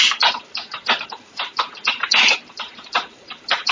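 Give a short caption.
Computer keyboard being typed on.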